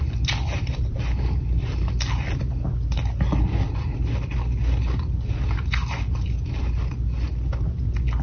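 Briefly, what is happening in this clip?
Mouthfuls of powdery freezer frost being crunched and chewed close to the microphone, a long run of crisp crunches, over a steady low hum.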